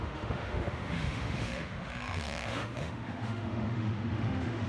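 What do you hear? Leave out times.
A pack of motocross bikes racing together, many engines buzzing at once with revs rising and falling.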